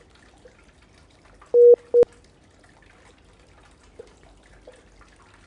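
Two short beeps of a telephone line tone, close together about two seconds in, the second ending in a click: the sound of the phone call dropping. Otherwise near silence on the line.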